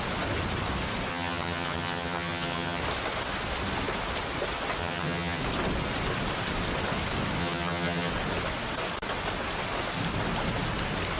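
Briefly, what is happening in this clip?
Steady rain with thunder rumbling in the background.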